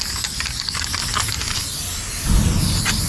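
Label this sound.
spray can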